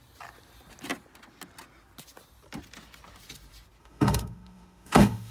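A heavy H7 car battery being worked into its tray: a few light knocks, then two heavy thuds about a second apart near the end.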